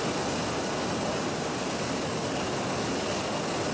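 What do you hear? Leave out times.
Poultry slaughtering line machinery running: a steady, even roar from the overhead shackle conveyor and processing machines.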